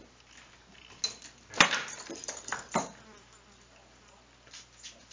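A saddled horse being led on a concrete barn floor: a handful of sharp hoof knocks mixed with clinks of metal tack, the loudest about one and a half seconds in, the rest over the following second or so.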